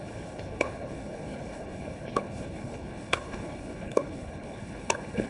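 A pickleball rally: paddles hitting the hollow plastic ball with sharp, short pocks, six hits about a second apart.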